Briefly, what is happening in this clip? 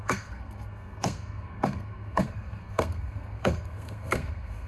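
A hatchet chopping into a pine log.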